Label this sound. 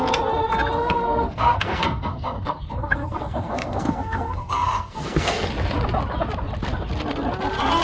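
chicken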